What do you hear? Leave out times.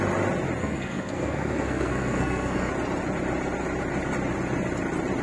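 Off-road 4x4's engine running under load, heard from inside the cab, repeatedly revving up and easing off as it drives a rough dirt track. A few thumps come from the vehicle jolting over bumps.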